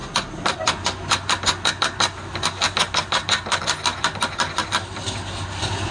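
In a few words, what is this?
tapping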